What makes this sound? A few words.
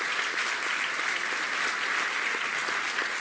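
applause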